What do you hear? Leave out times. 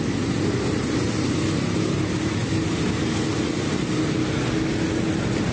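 Steady low rumble of motor traffic.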